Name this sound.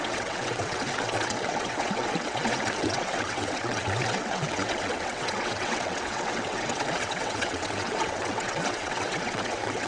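stream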